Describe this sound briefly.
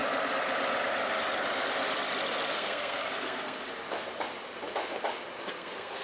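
Sri Lanka Railways diesel power set rolling past close by on curved track: a steady rumble of wheels on rail with clicking over the rail joints, and high wheel squeal coming and going several times.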